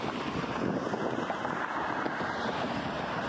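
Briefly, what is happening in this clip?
Twin-engine business jet's turbofan engines running as it rolls away down the runway: a steady, loud jet noise, with wind buffeting the microphone.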